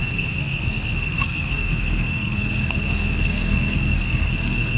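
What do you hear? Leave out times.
Insects droning in the trees: one steady, unbroken high-pitched tone over a low rumble.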